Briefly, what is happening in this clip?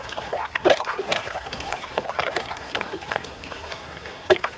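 Water trickling.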